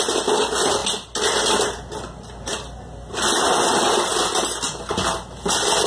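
Rummaging through a parts box of plastic Snap Circuits pieces: rustling and light clattering in two spells, with a lull between them.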